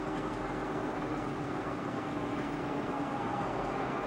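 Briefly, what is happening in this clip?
Diesel engine of an ERF three-axle lorry tractor unit running as the lorry pulls slowly away, its steady note growing gradually louder as it comes closer.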